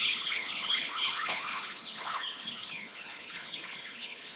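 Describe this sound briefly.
Wild birds chirping and calling.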